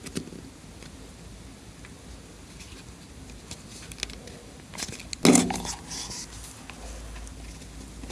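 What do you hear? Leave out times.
Scattered clicks and taps of small plastic topping containers being handled, opened and set down by a glass dish, with a brief hissing patter of glitter sprinkled onto slime.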